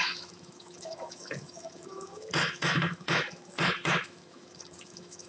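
A cooking spoon knocked five times against the rim of a pan of meat sauce, sharp taps a few tenths of a second apart, after a brief scrape of stirring near the start. A faint steady hum runs underneath.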